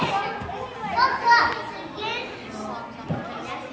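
Young children playing and calling out, their high voices coming and going, with a few soft thumps from tumbling on a padded play floor.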